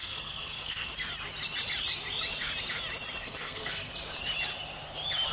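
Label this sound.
birds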